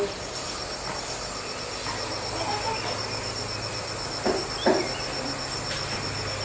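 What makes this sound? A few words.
cricket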